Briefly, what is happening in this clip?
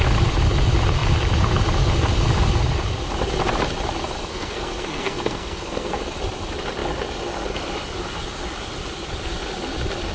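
Ride noise from a gravel bike on a forest trail: wind rumbling on the camera microphone over the hiss of tyres rolling on the track.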